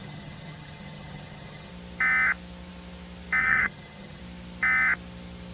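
Emergency Alert System end-of-message signal: three short, identical bursts of warbling SAME data tones about a second and a half apart, marking the end of the alert. A steady low hum runs underneath.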